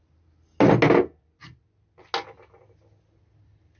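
Sharp metallic knocks and clinks of hand tools on a wooden workbench: a close cluster of loud ones about a second in, then a single knock with a short rattle a little after two seconds.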